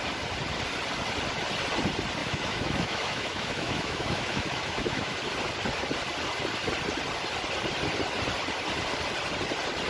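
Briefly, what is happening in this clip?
Steady rain falling, an even hiss with irregular low rumbling underneath.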